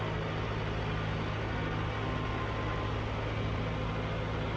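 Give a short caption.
McCormick X6.415 tractor's 4.5-litre four-cylinder FPT diesel engine running with a steady low drone.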